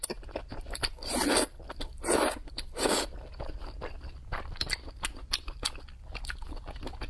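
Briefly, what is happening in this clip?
Close-miked mouth sounds of a person eating thick noodles in chili sauce.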